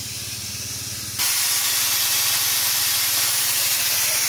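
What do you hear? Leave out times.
Live-steam 7¼-inch gauge miniature locomotive hissing steam.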